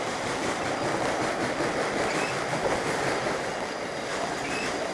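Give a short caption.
Freight train of autorack cars rolling past: a steady rumble and rattle of steel wheels on rail.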